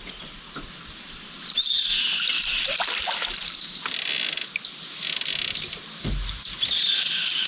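Canoe paddle strokes in lake water: a gurgling swirl and drips as the blade pulls through and lifts out, twice, with a low thump from the paddle or hull between them.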